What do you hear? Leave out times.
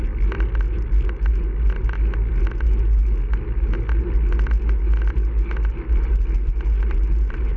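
Wind rumbling steadily across the microphone of a bike-mounted camera on a road bike riding along an asphalt road, with tyre and road noise underneath.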